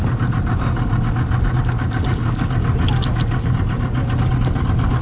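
A small boat's engine idling steadily with an even low hum, a few faint ticks showing over it about two to three seconds in.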